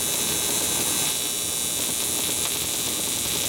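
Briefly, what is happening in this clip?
TIG welding arc on an aluminium panhead cylinder head.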